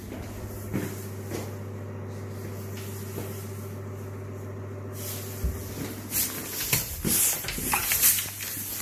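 A steady low electrical hum, as from a bathroom extractor fan or light fitting, comes on right at the start and runs on. A thump comes about five seconds in, followed by a few knocks and rustles from handling.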